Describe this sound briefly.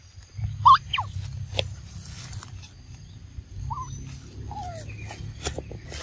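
Rustling and footsteps through leafy ground cover, with the low rumble of a handheld camera on the move and a few sharp clicks.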